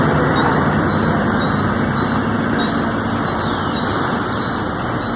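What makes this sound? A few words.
vehicle engine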